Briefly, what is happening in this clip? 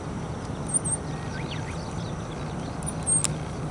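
Outdoor ambience.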